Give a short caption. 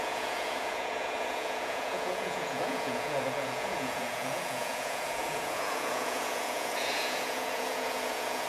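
Hydraulics of a radio-controlled model Liebherr 944 excavator whining steadily while it digs and loads sand, the pitch of the whine shifting now and then as the boom and bucket work.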